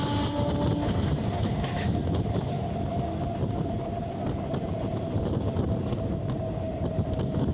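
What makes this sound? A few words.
train horn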